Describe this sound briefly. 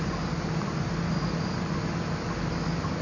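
Crickets chirping in short, faint, repeated chirps over a steady low hum and hiss.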